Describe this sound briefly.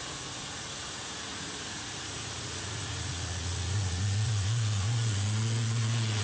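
JR Central HC85 series hybrid diesel train pulling away: short hisses of air release.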